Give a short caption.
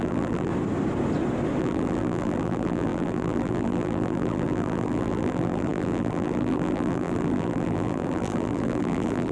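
Steady engine drone mixed with the rush of water and wind, as heard from a boat under way close alongside a bulk carrier's hull.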